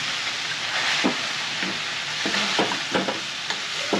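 Turkey sausage sizzling in a frying pan while being stirred, with the utensil knocking and scraping against the pan several times.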